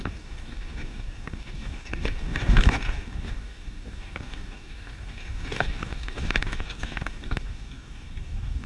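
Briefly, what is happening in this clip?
Giant Full-E+ electric mountain bike rolling over a rocky, gravelly trail: tyres crunching on stones and the bike rattling, with scattered knocks as it drops over rocks.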